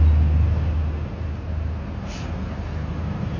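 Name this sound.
engine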